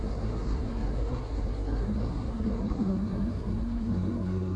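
Helicopter running on the ground with its main rotor turning, heard from inside the cockpit: a steady engine and rotor drone.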